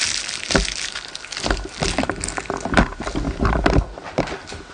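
Cellophane cigarette-pack wrapper crinkling and crackling in hand, with irregular knocks and clicks of the camcorder being moved.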